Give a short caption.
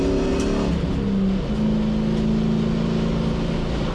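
A car's engine heard from inside the cabin while driving on a race track.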